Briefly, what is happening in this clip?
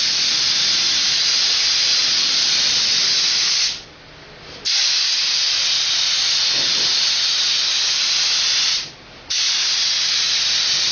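Compressed-air paint spray gun hissing steadily as it sprays the colour coat, with five short breaks where the trigger is let go between passes.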